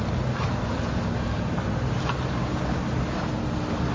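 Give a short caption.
Low, steady ship engine drone with wind rumbling on the microphone.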